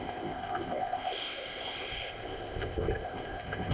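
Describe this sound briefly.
Scuba diver breathing through a regulator underwater.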